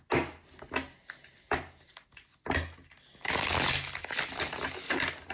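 Deck of tarot cards knocked a few times with sharp taps as it is squared, then riffle-shuffled on the table: a dense run of quick card flicks lasting about two seconds.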